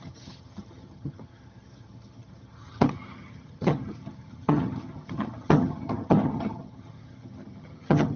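A horse's hooves knocking on the wooden loading ramp and floor of a horse float as it steps up and into it: heavy, irregular thuds that begin about three seconds in and come in clusters.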